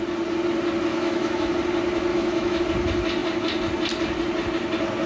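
A steady drone at one held pitch with fainter overtones above it, over a low rumbling background.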